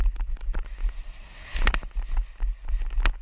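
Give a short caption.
Heavy wind buffeting on the action camera's microphone as a dirt-jump hardtail on slick tyres is ridden fast down a forest downhill trail, with frequent sharp clatter and knocks from the bike rattling over roots and bumps.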